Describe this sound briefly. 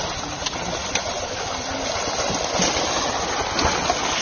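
Many fish thrashing and splashing inside a seine net as it is hauled closed in a pond, a dense churning of water with frequent sharp slaps.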